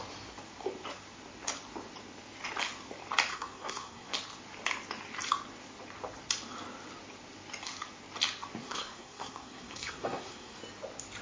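A person chewing a mouthful of pizza, with irregular short clicks and smacks from the mouth.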